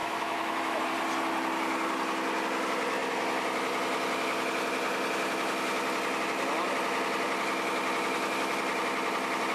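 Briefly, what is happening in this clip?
A vehicle engine idling steadily close by: a constant hum with several fixed tones over a hiss.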